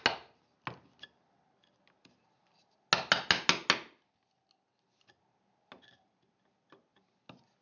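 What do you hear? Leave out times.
Wooden mallet striking a narrow chisel to chop a small square mortise in a hardwood panel: sharp taps in short groups of two to five, with pauses between groups.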